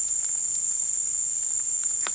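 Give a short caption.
A steady, high-pitched chorus of insects trilling without a break, with a few faint scattered clicks.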